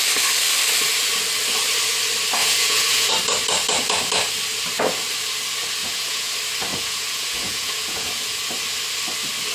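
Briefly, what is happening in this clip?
Sliced carrots, celery and onion sautéing in olive oil in a large pot, sizzling steadily as they are stirred with a spoon.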